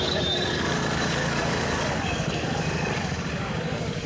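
Small motorcycle and scooter engines running at low speed, a steady pulsing rumble, with voices of people around.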